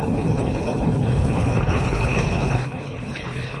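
Vehicle engine and road noise heard from inside a vehicle driving a mountain road, a steady low rumble that drops away about three seconds in.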